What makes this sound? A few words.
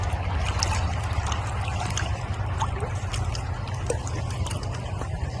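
water lapping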